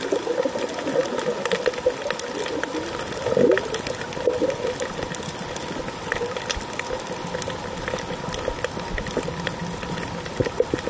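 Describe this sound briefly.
Underwater sound while snorkeling: muffled water movement, with bubbly swirls now and then and scattered sharp clicks.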